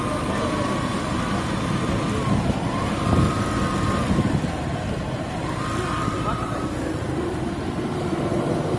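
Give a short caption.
Road traffic.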